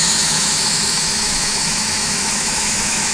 Water spray gun 2
Water gun garden hose